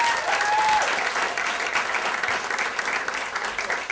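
Crowd applauding, with a brief high whoop from one person at the start. The clapping tapers off near the end.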